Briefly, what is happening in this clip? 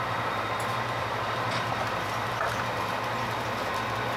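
Model trains running on a model railroad layout: a steady whir of small motors and wheels on track.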